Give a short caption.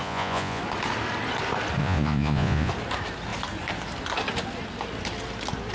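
Hanoverian horse's hoofbeats at the trot on sand arena footing, a run of short sharp strikes.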